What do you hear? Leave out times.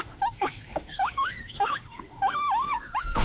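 Guinea pigs squeaking.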